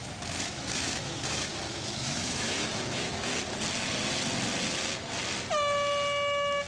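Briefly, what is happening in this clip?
Demolition derby cars' engines running amid the arena's rumble and scattered knocks.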